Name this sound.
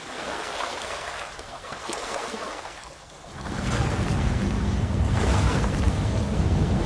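waves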